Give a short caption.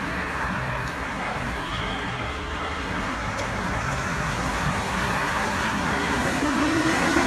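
City street traffic.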